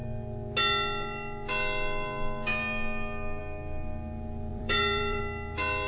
merkholtz, saint-barhelemy church, bells
At the church on a early summer saturday afternoon. The bells of the Saint- Barhelemy church and the sonorous sound of a lawnmower.
Merkholtz, Kirche Sankt Barthelemy, Glocken
Bei der Kirche an einem frühen Samstag Nachmittag im Sommer. Die Glocken der Sankt-Barthelemy-Kirche und der sonore Ton eines Rasenmähers.
Merkholtz, église, cloches
L’église, un samedi après-midi au début de l’été. Les cloches de l’église Saint-Barthélemy et le bruit intense d’une tondeuse à gazon.
Project - Klangraum Our - topographic field recordings, sound objects and social ambiences